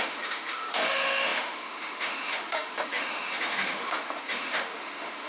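A round steel bar being fitted into a lathe's three-jaw chuck: several sharp metal knocks and clinks, a few with a brief ring. The lathe is stopped.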